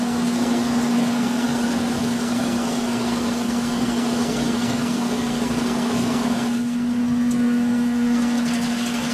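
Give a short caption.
Tractor-driven plum harvester running steadily: a continuous engine and machinery drone with a strong, even hum.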